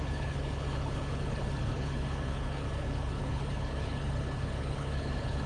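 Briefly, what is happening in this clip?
Helicopter in flight: a loud, unchanging drone of rotor and engine, with steady high whining tones over it.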